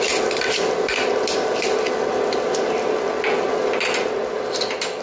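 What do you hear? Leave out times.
Vegetables sizzling in a wok with a steady hiss.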